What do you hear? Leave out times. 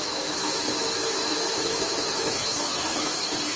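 Large old vertical bandsaw running and ripping a wooden plank: a steady hiss of the blade through the wood, with a lower hum that comes and goes as the cut loads it.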